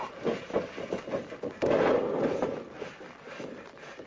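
Wrestlers going down and scuffling on a plastic-tarp-covered mat, with a loud rough rustle lasting about a second, beginning about two seconds in. A man says a word and laughs near the start.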